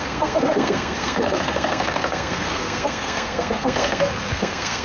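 Chickens clucking softly: faint, scattered short calls.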